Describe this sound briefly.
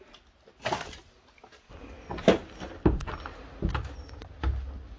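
Footsteps climbing a stairwell.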